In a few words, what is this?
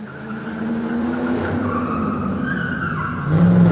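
car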